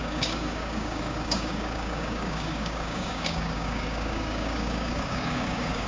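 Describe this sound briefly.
Telehandler engine running steadily.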